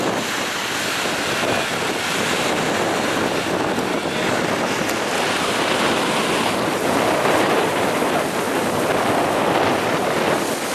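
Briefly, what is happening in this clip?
Strong gusty wind blowing over the microphone, with rough, choppy wind-driven water; the level rises and falls with the gusts.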